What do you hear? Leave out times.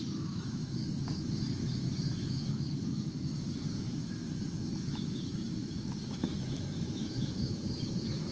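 Outdoor ambience: a steady low rumble.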